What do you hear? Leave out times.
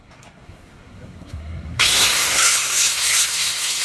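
Handheld angle grinder with an abrasive disc sanding the outside of a redwood vase.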